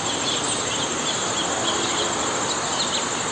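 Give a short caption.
Outdoor ambience of insects: a steady, high-pitched insect drone.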